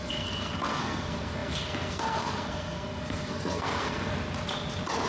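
Tennis balls struck with a racket and bouncing on an indoor hard court: four sharp knocks a second or so apart, echoing in a large hall. Tennis shoes give short squeaks on the court surface in between.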